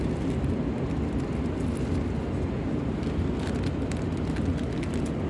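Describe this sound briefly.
Steady cabin noise inside an Embraer 190 airliner: a continuous low rumble of jet engines and rushing air, with faint scattered clicks.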